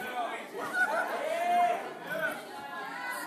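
Crowd chatter: many voices talking over one another at once, with one drawn-out call about halfway through.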